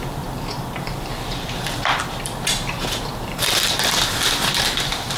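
A small paper gravy pot set down on the table with a sharp tap about one and a half seconds in, then paper sandwich wrapping crinkling and rustling as food is handled on it through the last two seconds.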